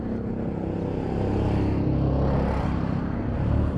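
Motor vehicle driving past close by on a paved street, its engine and tyres growing louder to a peak a little past halfway, then easing off.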